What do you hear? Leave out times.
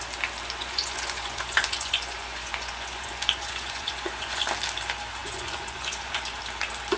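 Namak pare (strips of maida dough) deep-frying in hot oil: a steady sizzle with many sharp crackles and pops, while a slotted spatula stirs them.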